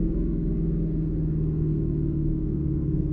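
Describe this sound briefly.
2015 Mustang GT's 5.0-litre V8 under hard track driving, heard from inside the cabin: the engine note repeatedly climbs and falls with throttle and gear changes, over a steady low rumble.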